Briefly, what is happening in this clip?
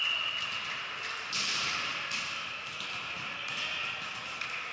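Indoor volleyball game: players' voices and a few sharp thuds of the ball being hit.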